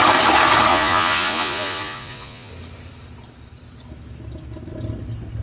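Toilet in a public restroom flushing: a loud rush of water down the bowl that fades away after about two seconds, followed by a softer swell of water near the end as the bowl refills.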